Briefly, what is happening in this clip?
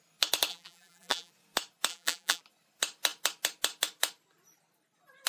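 Wooden mallet striking the handle of a wide wood chisel, cutting a hinge mortise in a pine board. The blows come as single sharp knocks and in bursts of fast, light taps.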